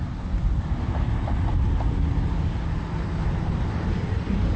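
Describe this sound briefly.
Outdoor ambience dominated by wind rumbling on the microphone, rising and falling in gusts.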